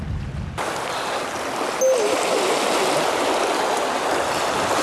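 Shallow sea water washing in over a rocky shore, a steady rushing that starts about a second in, as the tide comes in. A brief pitched blip sounds once about two seconds in.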